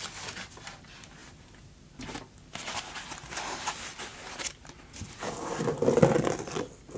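Polystyrene foam packing and a cardboard box scraping and rubbing against each other as a foam-packed unit is lifted out and the empty box is handled, in irregular stretches of handling noise.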